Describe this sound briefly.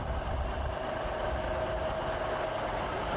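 Diesel engine of a big semi tractor running steadily as the truck drives past close by, with a steady drone.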